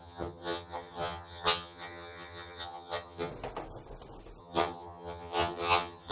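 Hand screwdriver undoing the screws that hold a tumble dryer's sheet-metal heater in place: scattered light clicks and taps of the tool on the screws and metal bracket, at irregular intervals, the sharpest about one and a half seconds in.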